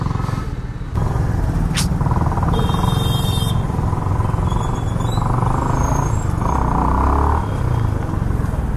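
Yamaha R15 V3 motorcycle being ridden, its engine running steadily under a dense low rumble; the sound gets louder about a second in.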